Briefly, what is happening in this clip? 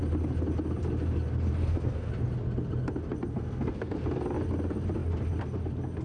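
TEM2 diesel shunting locomotive moving along the track, heard from the cab: its diesel engine runs with a steady low drone, over the rumble of the wheels on the rails with occasional clicks and knocks.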